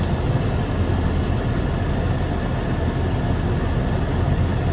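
Steady low rumble of a car heard from inside the cabin, with no distinct events.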